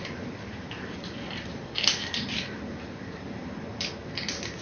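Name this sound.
paper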